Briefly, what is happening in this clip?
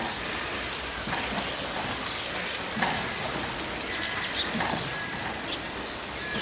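A Grévy's zebra cropping and chewing cut grass.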